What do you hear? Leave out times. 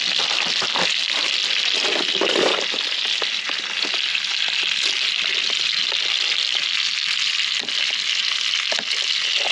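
Food frying in a pan, a steady sizzle.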